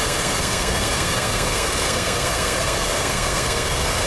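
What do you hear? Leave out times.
Steady hiss with a low rumble beneath it, unchanging throughout, with no distinct knocks or voices standing out.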